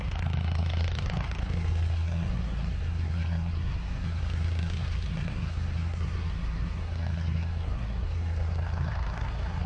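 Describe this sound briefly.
Helicopter rotor and turbine sound: a steady low throb that beats regularly, with a higher rushing hiss that swells and fades several times.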